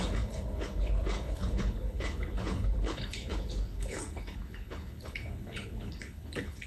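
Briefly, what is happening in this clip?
Eating sounds from two people at a table: chewing and wooden spoons and chopsticks clicking against ceramic bowls, many short, irregular clicks.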